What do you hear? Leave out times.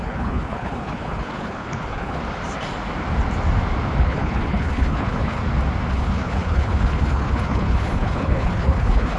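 Street ambience.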